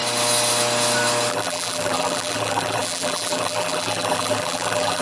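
Steady machine hum in a machine shop, with faint rubbing and light regular ticks as a hand tap is worked in a part held in a lathe chuck that is turned by hand, the tap having bottomed out in its hole.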